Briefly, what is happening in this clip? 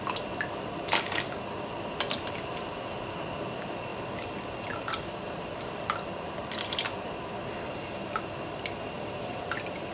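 Scattered light clicks, taps and drips as a slotted spoon moves wet, freshly sliced potatoes around in a glass dish and lifts them out of the water, over a steady low hiss.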